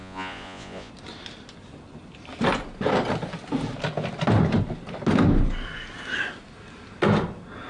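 Irregular knocks and thuds, about five from a third of the way in and the loudest near the middle: footsteps and bumps of someone climbing a ladder onto a wooden boat and setting down a plastic toolbox.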